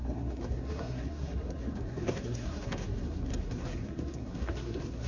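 Foil burger wrappers crinkling and rustling in the hands, with a few sharp crackles, over a steady low hum in a car cabin.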